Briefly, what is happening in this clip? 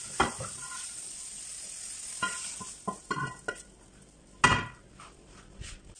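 Food sizzling as it fries in a frying pan, the sizzle coming and going, with scrapes and knocks of a spatula against the pan and plates.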